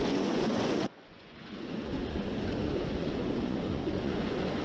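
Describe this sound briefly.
Fast mountain creek running over rocks in a steady rush.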